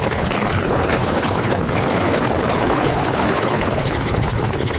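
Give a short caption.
Helicopter in flight, heard from aboard: a steady, dense noise of engine, rotor and rushing air.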